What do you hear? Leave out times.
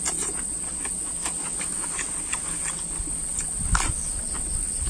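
Close-up mouth sounds of a man chewing a mouthful of food, a run of small wet clicks and lip smacks, over a steady high-pitched insect drone.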